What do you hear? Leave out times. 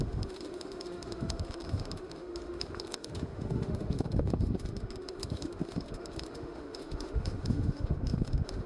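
E100 Eagle 500 W electric scooter being ridden over rough paving: the scooter rattles and knocks over the bumps and the dangling key jangles, over a steady motor hum.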